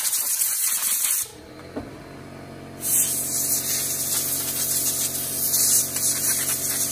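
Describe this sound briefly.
Compressed air from a blow gun blasting dust out of a Stihl MS362 chainsaw's air-filter area: two long blasts of air.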